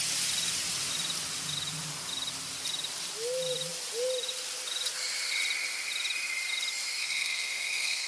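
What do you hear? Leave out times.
Night forest ambience.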